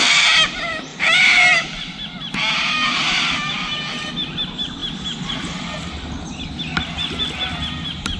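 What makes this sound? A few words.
bird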